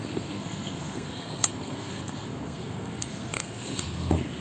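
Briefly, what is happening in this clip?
Alexandrine parakeet eating guava.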